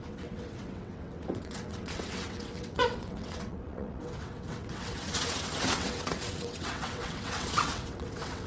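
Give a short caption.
Miniature poodle puppies playing with plush toys in a dog bed: irregular rustling and crinkling as they tug and tumble.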